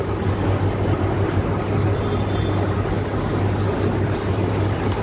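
Steady background hiss with a low hum, and a short run of light, quick scratching ticks from a stylus writing on a tablet screen about two seconds in.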